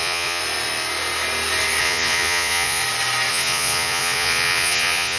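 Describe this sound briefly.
Circular saw running steadily as it cuts through a glued-up pine panel.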